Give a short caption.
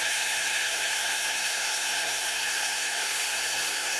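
Air-driven motor of a 3M Dynamic Mixing body filler gun running as it purges mixed filler and hardener out through the mixing tip.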